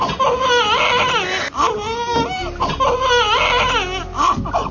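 Newborn baby crying: long, wavering wails with short breaths between them, repeated several times.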